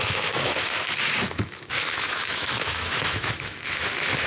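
Bubble wrap crinkling and rustling as a bubble-wrapped glass jug is lifted out of a cardboard box and handled, with a short lull about one and a half seconds in.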